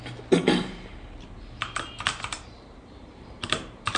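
Computer keyboard typing: a few scattered keystrokes as a name is typed into a form field, with a louder knock about half a second in and a quicker run of keys near the end.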